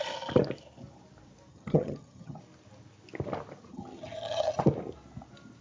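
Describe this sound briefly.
A person gulping spicy ramyeon broth straight from a bowl, close to the microphone.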